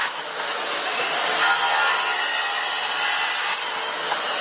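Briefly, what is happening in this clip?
Corded electric circular saw running and cutting through a wooden board, the motor under load.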